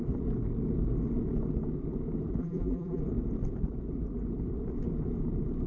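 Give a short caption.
Steady low rumble of wind and motion noise on a camera moving along a path.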